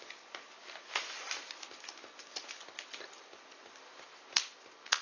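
Sleeved trading cards being handled on a playmat: an uneven string of light taps, clicks and slides as cards are picked up, turned and set down, with a sharp, louder click a little before the end.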